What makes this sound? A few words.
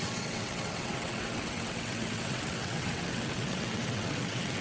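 freight train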